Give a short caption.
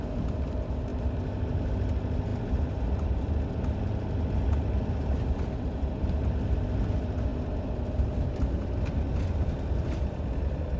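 Campervan driving along a gravel and dirt track, heard from inside the cab: a steady low rumble of engine and tyres on the rough surface with a faint engine hum above it.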